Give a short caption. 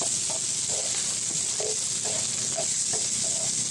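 Whole tilapia frying in oil on a large flat iron griddle: a steady sizzle, with short scrapes and taps of a metal spatula on the pan scattered through it.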